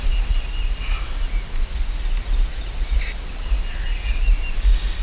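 Wind buffeting the microphone in an uneven low rumble, with a few birds chirping faintly in the background.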